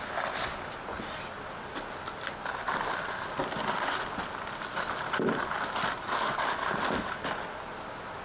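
Plastic packaging crinkling and rustling as hands unwrap and handle parts in a moulded packing tray, with one sharp knock about five seconds in.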